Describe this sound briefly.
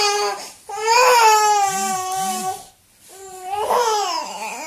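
A toddler crying.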